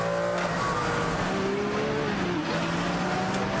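Ferrari Enzo's 6-litre V12 running hard on the track, its note holding steady and then dropping in pitch a little past two seconds in.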